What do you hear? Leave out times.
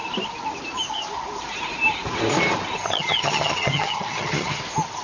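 African wild dogs twittering.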